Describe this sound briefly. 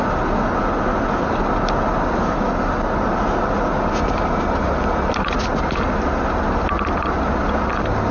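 Steady road and engine noise inside the cabin of a moving truck.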